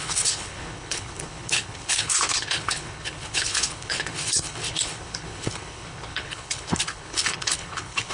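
Steel pliers clicking and scraping against a corroded carbon-zinc lantern battery cell as it is pried apart, with bits of crumbling casing clinking onto a metal work surface. The clicks come in quick clusters, thickest in the middle and sparser near the end.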